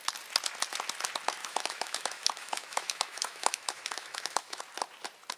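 Audience applauding in a hall, a patter of separate hand claps that thins out and stops at the end.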